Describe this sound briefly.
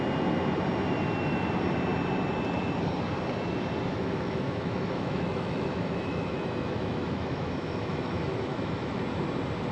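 Steady cockpit noise of an Embraer Phenom 100 light jet on approach: airflow and the hum of its twin turbofans.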